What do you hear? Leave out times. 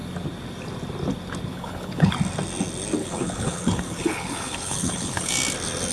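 Boat engine running with a steady low hum, with scattered clicks and knocks from the rods and reels on the bow.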